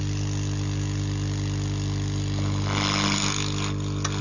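Hot air rework station gun blowing steadily as it heats a small surface-mount resistor held in tweezers, soldering it onto the motherboard, with a steady low hum under it. A brief rise in hiss about three seconds in and a single sharp click shortly before the end.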